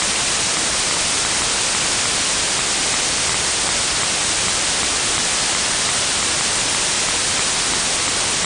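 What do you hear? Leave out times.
Loud, steady white-noise hiss like static, with no pitch or rhythm.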